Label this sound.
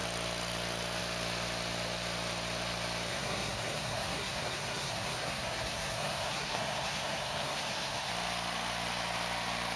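tractor engine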